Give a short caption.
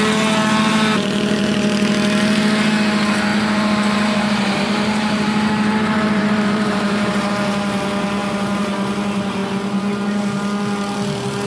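Toro Personal Pace self-propelled walk-behind lawn mower running steadily under load while cutting tall, weedy grass, its engine pitch wavering slightly as the load changes.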